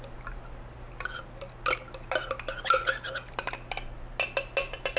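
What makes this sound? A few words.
spoon in shaker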